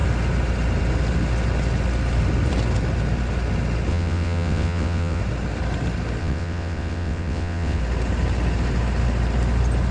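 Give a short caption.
Engine of a wooden-bodied songthaew pickup bus running steadily at cruising speed, with tyre and wind noise heard from inside the cab.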